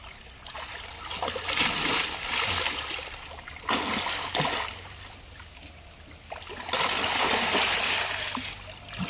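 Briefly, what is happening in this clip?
Water splashing and sloshing as people wade chest-deep and sweep their arms through a river.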